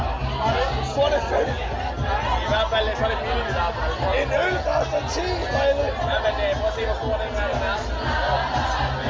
Das große Blabla Teil 2
randomly passed student party, entered and got drunk. the ever amplified volume of sounds having to surpass each other will definitely end up in terrible humanoid noise.